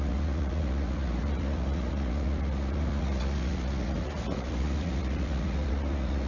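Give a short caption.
Steady low drone of a fishing vessel's engine machinery.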